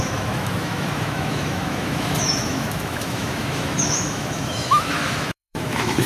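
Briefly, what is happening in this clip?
Outdoor ambience.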